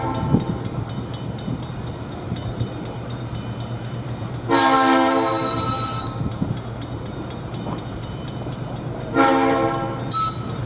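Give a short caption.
Diesel switcher locomotive's air horn sounding the grade-crossing signal: two long blasts, a short one and a final long one, over the low hum of the engine.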